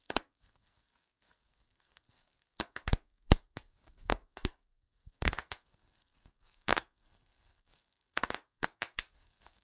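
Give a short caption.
Bubble wrap being popped: sharp pops, some single and some in quick runs of several.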